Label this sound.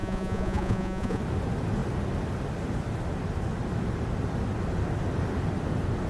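rain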